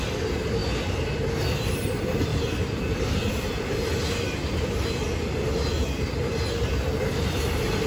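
Intermodal freight train rolling past close by, its cars of highway trailers on flatcars and double-stack containers giving a steady, loud rumble of wheels on the rails.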